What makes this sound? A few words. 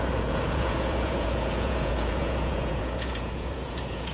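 jet engine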